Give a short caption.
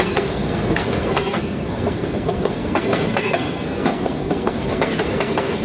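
Freight cars rolling past close by, their steel wheels clicking rapidly and steadily over the rail, with a faint squeal that comes and goes.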